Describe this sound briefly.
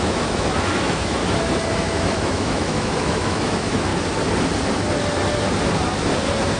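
Underground waterfall in a cave, white water pouring and crashing close by as a loud, steady, unbroken rush.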